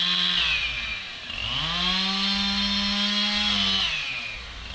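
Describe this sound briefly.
Big Husqvarna chainsaw carving an upright log.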